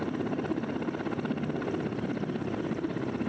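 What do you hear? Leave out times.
Mil Mi-171Sh military transport helicopter hovering low and close: steady, loud rotor and turboshaft engine noise with a faint high whine, unchanging throughout.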